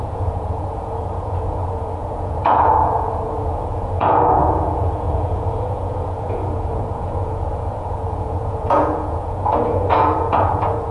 Jūrmala, Latvia, empty sport hall contact
contact mics and geophone on Majori Sport Hall constructions. The Hall is known for: Recognition at the Award of Latvian architecture 2007
Nomination for Russian architecture prize Arhip 2009
Shortlisted at EU prize for Contemporary architecture - Mies Van Der Rohe Award 2009
Vidzeme, Latvija